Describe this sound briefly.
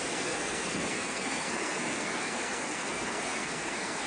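Muddy floodwater rushing down a street in heavy rain: a steady, even sound of fast-flowing water.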